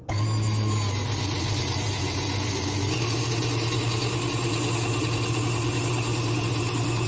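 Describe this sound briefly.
KitchenAid Classic stand mixer running steadily, its motor humming as the beater churns thick red velvet cookie batter until it is free of lumps.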